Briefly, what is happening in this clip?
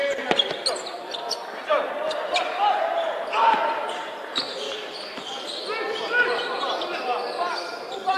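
Basketball game sound in a sports hall: a ball dribbling on the hardwood court in short sharp bounces, with voices over it.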